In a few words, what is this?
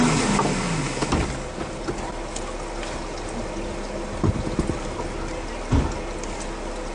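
jeep engine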